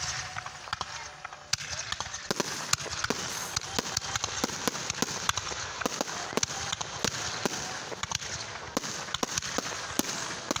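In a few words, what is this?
fireworks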